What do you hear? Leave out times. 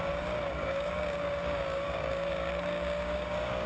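Sprint car's V8 engine at racing speed, heard from on board: a loud, unbroken drone whose pitch rises and falls slightly as the throttle is worked through the turns.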